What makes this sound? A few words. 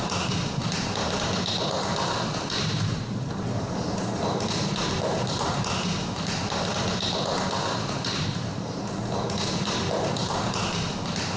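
tapping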